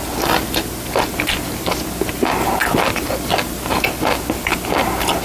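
Close-miked chewing of steamed ray: quiet, irregular small crunches and clicks as the soft cartilage is bitten through, a few every second.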